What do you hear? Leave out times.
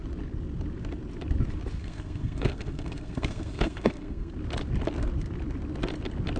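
E-mountain bike riding down a muddy, slippery forest trail: a continuous rumble of tyres and wind, with frequent knocks and rattles from the bike over bumps.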